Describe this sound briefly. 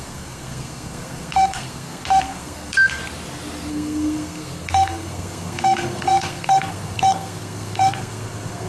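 Alcatel OT-S121 mobile phone keypad beeps as its menu is scrolled: about twenty short single beeps at uneven intervals, mostly at one pitch with a few higher ones mixed in.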